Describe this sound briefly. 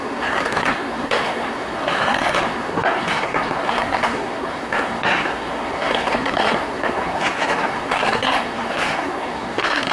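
Scissors cutting a sheet of colored paper along a fold.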